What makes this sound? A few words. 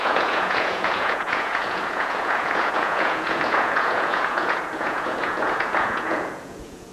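audience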